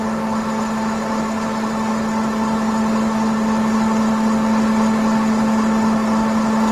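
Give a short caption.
Five-axis dental milling machine's spindle running at a steady speed while a small end mill cuts a zirconia disc: a constant hum with several steady high tones over a hiss.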